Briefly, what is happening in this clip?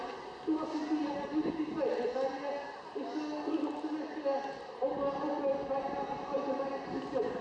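An announcer's voice coming over a public-address loudspeaker, talking without a break.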